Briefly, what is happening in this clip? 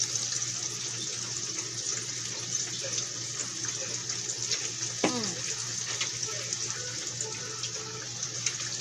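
Hot oil sizzling steadily under catfish and green tomato slices frying on the stove.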